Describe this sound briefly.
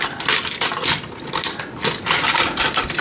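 Hard plastic parts of a Transformers G1 Ultra Magnus figure clicking and knocking against each other in quick, irregular taps as they are lined up and pegged together.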